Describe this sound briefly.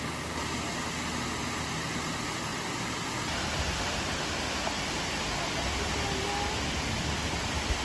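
Steady rush of a waterfall, Gooseberry Falls, its water pouring over stepped rock ledges into a pool below.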